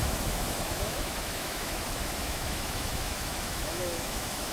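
Surf: small sea waves breaking and foaming up the beach, a steady wash of noise.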